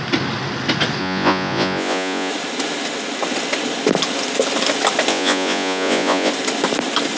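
Wood cooking fire under a wok crackling: irregular sharp pops and crackles over a low hiss, more frequent and louder from about one and a half seconds in.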